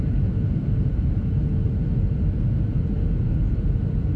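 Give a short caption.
Cabin noise inside a Boeing 737-700 on descent: its CFM56-7B turbofan engines and the airflow over the fuselage make a steady low rumble, with a faint steady hum above it.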